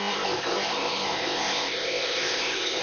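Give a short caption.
Chainsaw running and cutting through brush and branches.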